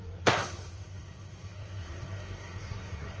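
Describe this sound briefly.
Steady low rumble of a heated tandoor's burner.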